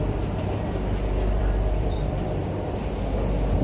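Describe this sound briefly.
MTR Island Line Q-Train electric metro car running between stations, heard from inside the car: a steady low rumble of wheels and running gear.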